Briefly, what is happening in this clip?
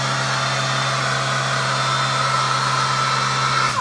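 Stolbek Cosmo sanding robot's sander running steadily on a cabinet door panel: a constant whine over a low hum.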